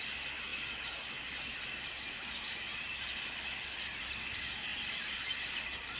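Flock of common starlings chattering together: a dense, steady chatter of many overlapping clicks and rattles.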